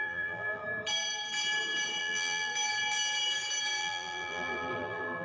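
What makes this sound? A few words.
temple bell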